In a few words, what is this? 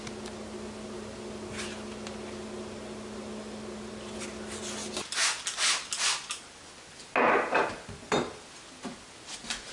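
kitchenware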